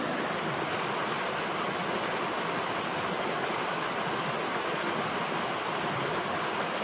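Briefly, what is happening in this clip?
A shallow rocky river rushing over stones, a steady, even rush of water.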